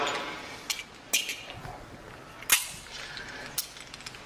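The reverberation of a single pistol shot fired just before dies away over about the first second. A few sharp clicks or pops follow at irregular intervals.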